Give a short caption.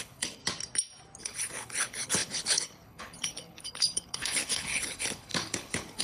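Hand file rasping over the edges of cast motorcycle brake shoes to clean off casting flash, in short strokes broken by sharp metallic clinks and knocks as the shoes strike a brick and each other.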